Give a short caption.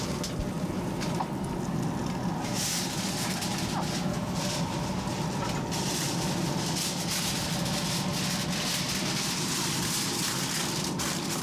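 Aluminium foil being wrapped and pressed down by hand, crinkling and crackling, heaviest through the first two-thirds, over a steady low hum.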